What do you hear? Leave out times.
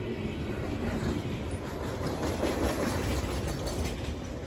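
Freight train's covered hopper cars rolling past close by, a dense rumble and clatter of wheels on rail with a few brief high squeals.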